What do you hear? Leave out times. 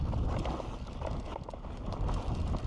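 Mountain bike descending a dirt and rock trail: rushing wind on the camera microphone and tyre rumble, with irregular clicks and knocks as the bike rattles over rock.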